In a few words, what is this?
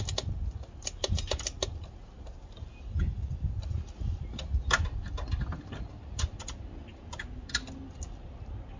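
starter solenoid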